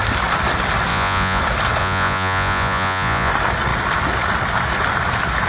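Pond fountain splashing steadily, its jet of water falling back onto the pond surface.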